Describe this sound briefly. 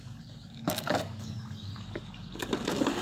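Plastic plant sleeves and foam packing peanuts rustling and crinkling as they are handled in a cardboard box.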